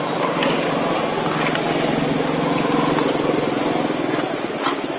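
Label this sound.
vehicle engine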